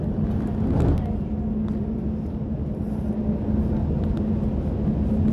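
Steady electrical hum and low rumble inside a Dubai Metro Alstom train carriage, with a single sharp thump about half a second in.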